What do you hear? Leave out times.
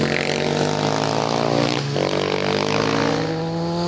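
Motorcycle engines, one bike after another, leaning through a tight bend and accelerating out of it, the engine note sinking and rising with the throttle.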